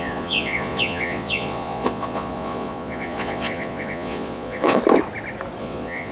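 Birds chirping outdoors in short repeated phrases, with one brief loud sound about four and a half seconds in.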